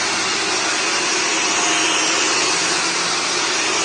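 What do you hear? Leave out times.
Shark Stratos upright vacuum running on carpet with its brushroll spinning.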